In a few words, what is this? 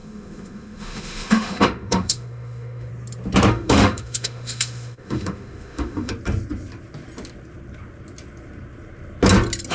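wrench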